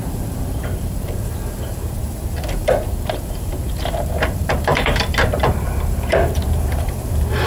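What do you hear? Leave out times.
Light metallic clicks and taps of diesel fuel injection lines and their fittings being handled.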